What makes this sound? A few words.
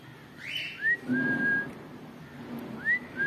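whistle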